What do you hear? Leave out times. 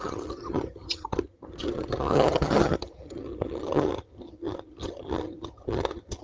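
Close-up crunching of frost-covered ice being bitten and chewed: many irregular, sharp crunches.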